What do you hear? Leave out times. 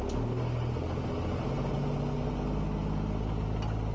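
Heavy diesel truck engine running with no mufflers while the truck moves a trailer at low speed.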